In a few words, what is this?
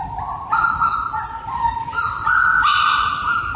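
dog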